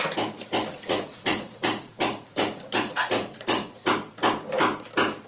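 Hard plastic parts of a homemade RC truck chassis clicking and knocking as frame rails and their screws are taken apart and refitted by hand: a quick, fairly even run of sharp taps, about three a second.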